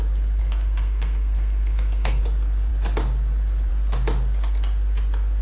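Irregular light clicking of a computer keyboard and mouse, with three louder clicks about one and a half, two and a half and three and a half seconds in, over a steady low hum.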